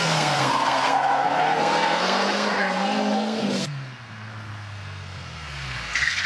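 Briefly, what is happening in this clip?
Historic rally cars driven hard through a tight hairpin, one after another: each engine revs up and down through the gears, with tyre squeal in the corner.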